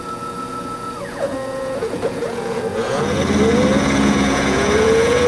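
Taig CNC micro mill profile-cutting gray cast iron with a 3/16-inch carbide end mill. The drive motors whine in several steady tones that slide up and down in pitch as the axes speed up, slow down and change direction, over the spindle and cutting noise. The whole sound grows louder a little over two and a half seconds in.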